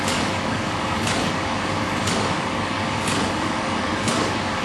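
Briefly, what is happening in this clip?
Vibration shaker table running a shock test on a marine instrument pod at around 10 g.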